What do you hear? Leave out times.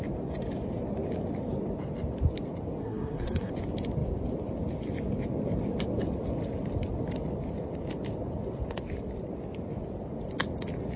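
A knife blade scraping moss and growth off a turtle's shell: scattered short scrapes and clicks, with a few sharper ticks, over a steady low rumble.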